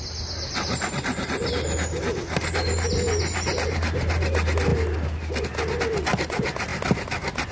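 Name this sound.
hand saw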